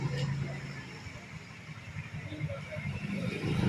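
Motorcycle engine running at idle close by, getting louder near the end, with muffled voices around it.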